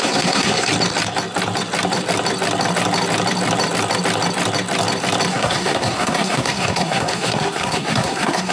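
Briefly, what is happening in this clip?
1950 Vickers sewing machine running fast to wind thread onto a bobbin on its bobbin winder.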